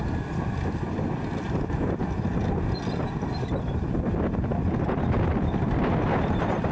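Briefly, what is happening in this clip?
Komatsu D65PX crawler bulldozer's diesel engine running steadily as it pushes soil, with rapid clattering from its steel tracks.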